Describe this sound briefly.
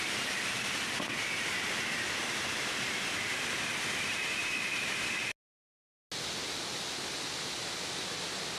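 Swollen river in flood: fast, muddy water rushing over rocks as a steady, even rush of noise.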